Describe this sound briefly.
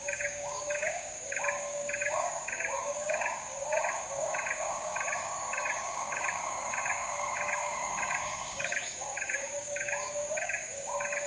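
Bornean rainforest insect chorus.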